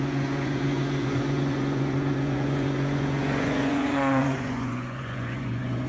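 Propeller engine of a PZL-104 Wilga bush plane at full takeoff power, passing close by. The engine pitch drops about four seconds in as the plane goes past, then the sound eases off a little as it climbs away.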